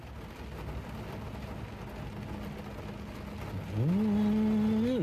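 Low, steady background hum inside a car cabin. About four seconds in, a man hums a long, appreciative "mmm" through a mouthful of melted-cheese stick; it slides up in pitch, holds, and drops off sharply.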